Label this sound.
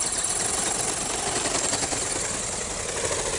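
ornithopter motor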